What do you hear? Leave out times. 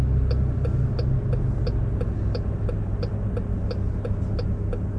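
Turn-signal indicator of a stopped 2020 Chrysler Pacifica Hybrid ticking in an even, steady rhythm inside the cabin, over the low steady hum of the car's hybrid drivetrain.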